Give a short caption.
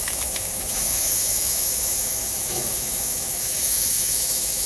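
Marinated pork skewers sizzling on a hot gas grill's cast-iron grates.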